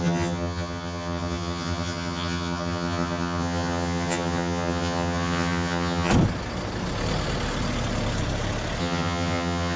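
Police van engine idling amid street traffic, its low rumble getting stronger about four seconds in. A van door slams shut once, loudly, a little past the middle.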